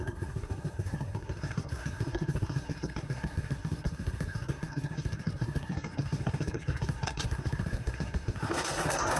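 DuroMax 208cc single-cylinder engine on a homemade four-wheeler idling with a steady putter, with a single click about seven seconds in. Shortly after, the throttle is opened and the engine gets louder.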